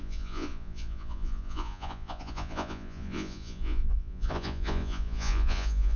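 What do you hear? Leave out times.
Packed crushed ice being bitten and chewed close to the microphone: dense, crisp crunches and cracks throughout, over a deep low rumble.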